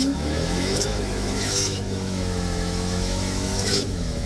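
Ram pickup's Hemi V8 heard from inside the cab, under acceleration: the engine note rises, dips about a second in, then climbs and levels off. A few brief hissing bursts sound over it.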